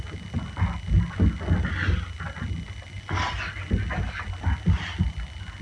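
A dog's paws thudding and scuffling on a rug over a wooden floor as it jumps and lunges after a lure swung on a stick, a run of irregular low thumps.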